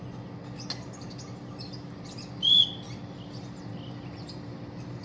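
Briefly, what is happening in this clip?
CC 201 diesel-electric locomotive running steadily.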